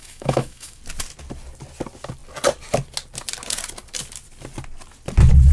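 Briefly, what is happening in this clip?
Trading-card boxes and their packaging being opened by hand: tearing and crinkling of wrappers and cardboard with many small clicks and rustles. Three dull thumps.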